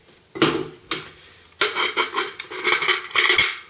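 Rifle magazines handled: a magazine knocks down onto a table, then a magazine is rocked and clicked into a Ruger Mini-14's magazine well. The insertion is a run of hard clacks and rattles over about two seconds, loudest near the end.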